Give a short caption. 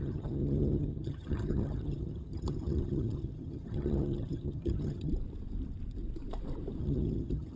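Water sloshing and gurgling around a kayak on a lake, with a deep wind rumble on the microphone and small irregular splashes.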